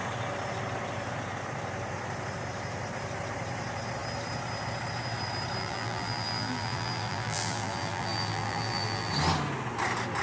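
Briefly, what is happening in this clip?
Heavy diesel truck engine idling steadily.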